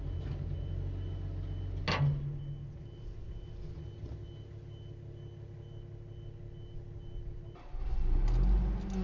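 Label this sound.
diesel engine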